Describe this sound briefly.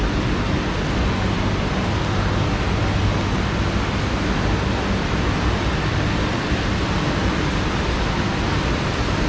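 Steady low city background rumble with a faint continuous hum underneath and no distinct events.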